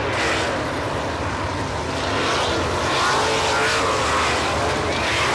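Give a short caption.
A pack of winged sprint cars racing at speed, their V8 engines running flat out as one loud, unbroken din whose pitch swells and falls as cars go past and back off for the turns.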